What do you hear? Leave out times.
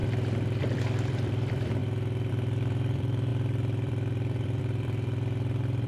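Small outboard motor on a fish-farm skiff running steadily at low speed, slowly growing fainter.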